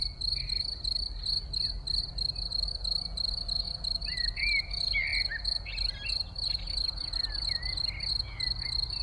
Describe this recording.
Vor mehr als 14 Jahren: / More than 14 years ago: Frühsommerszene in einem kleinen Dorf in der Nähe des Bodensees: Feldgrille, Amseln, Kirchenglocken, Stimmen und einige Autos im Hintergrund. Early summer scene in a small village near Lake Constance: Field cricket, blackbirds, church bells, voices and some cars in the background. (Edirol R1, OKM I)